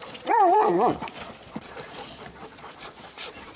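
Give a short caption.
Sled dogs yelping in short, wavering calls.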